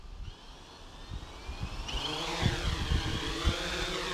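AEE AP9 quadcopter's motors and propellers spinning up for takeoff: a high whine that rises in pitch and grows louder about two seconds in as the drone lifts off, then dips and rises again as it settles into a hover. A few low thumps sound under it.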